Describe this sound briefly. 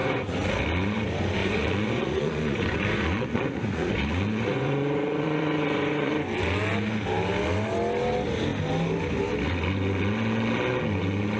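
Demolition derby car's engine heard from inside its stripped-out cabin, revving up and down continuously as the car drives and reverses, with a few sharp knocks along the way.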